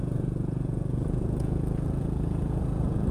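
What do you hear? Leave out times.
Motorcycle engine running steadily while riding.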